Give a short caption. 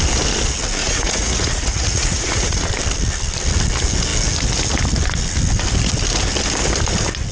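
Mountain bike descending rough singletrack: knobbly tyres rolling over dirt and loose stones, with rapid irregular knocks and rattles from the bike over bumps and a steady low rumble.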